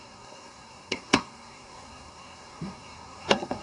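Sharp knocks of hard objects striking: one at the start, two in quick succession about a second in, and another quick pair near the end.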